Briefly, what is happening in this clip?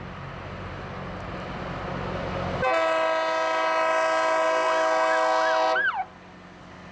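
Loram rail grinder's horn sounding the grade-crossing signal: two long blasts, a short one and a final long one, over a diesel engine's rumble and the steady ringing of crossing bells.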